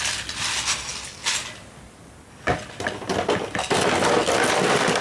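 Thin plastic snack packaging crinkling as it is handled, then dry crackers poured into a plastic jar, rustling and rattling. The pouring is the loudest part and lasts about two seconds near the end.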